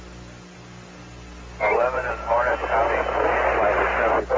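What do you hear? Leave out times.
Voices exchanging messages over a narrow-band radio link in Apollo 11 recovery communications, with a steady low hum underneath.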